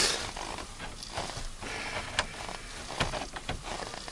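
Handling noises: a rustle, then scattered small plastic clicks and knocks as a plug-in cigarette-lighter voltage meter is moved and set in place.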